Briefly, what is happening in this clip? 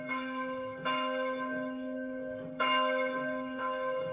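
Church bells ringing.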